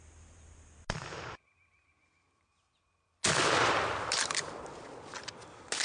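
Pump-action shotgun fired: a sharp blast about a second in that is cut off short, then after a stretch of dead silence a louder shotgun blast with a fading echo, followed by scattered crackles and thumps.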